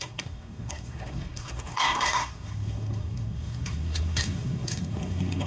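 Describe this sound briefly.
Pavetech manual lever paver splitter used as a geode cracker, breaking a solid geode.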